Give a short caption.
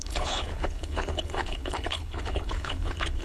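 Close-miked mouth sounds of a person biting and chewing braised pork belly over rice: many short, irregular clicks and bites following one another without a break.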